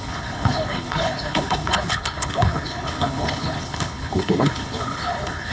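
A quick run of sharp knocks and taps about one and a half seconds in, with voices talking in the background and a short spoken word near the end.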